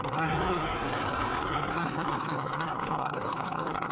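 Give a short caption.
Motorcycle engine running steadily at low revs, heard close up from the bike itself, with small rises and falls in pitch.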